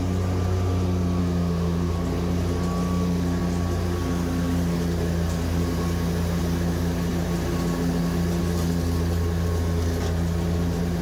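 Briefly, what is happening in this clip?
Dixie Chopper Classic 3372 zero-turn mower's 33-horsepower Generac engine running steadily while mowing, with the 72-inch deck's blades engaged. It is a steady, even hum at a constant pitch.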